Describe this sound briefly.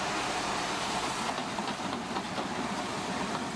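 Heavy diesel engines of tracked construction machines running steadily.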